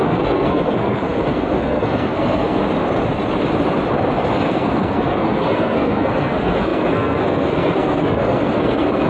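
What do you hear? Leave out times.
Freight train of Triple Crown RoadRailer trailers rolling steadily past over a steel girder bridge: a continuous rumble of steel wheels on rail, with a faint repeated clacking of wheels over the rail joints.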